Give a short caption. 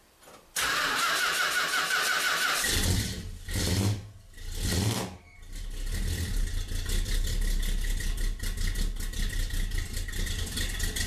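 Car engine being cold-started.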